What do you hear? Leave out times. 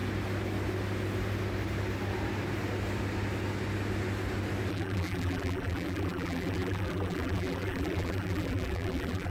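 Fiat-Materfer subway train on Subte Line E approaching the station through the tunnel: a steady low hum and rumble that slowly grows louder as the train nears the platform.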